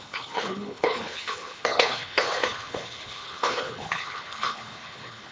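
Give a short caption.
Food frying and sizzling in oil in a steel wok while a metal spatula stirs and scrapes it, with many irregular clinks of metal on metal.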